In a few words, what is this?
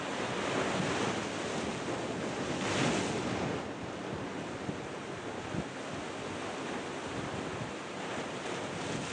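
ocean surf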